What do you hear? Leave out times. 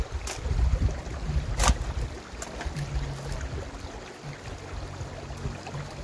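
Low wind rumble on the microphone.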